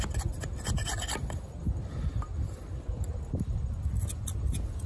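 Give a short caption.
Steel knife blade shaving and scraping a wooden stick in short, irregular strokes, with scattered small clicks, over a low steady rumble.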